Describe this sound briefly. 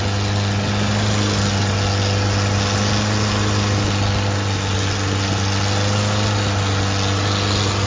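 Long-tail boat's exposed automotive engine running at a steady speed, a loud even drone that does not change pitch, over the constant rush of water spray and wind.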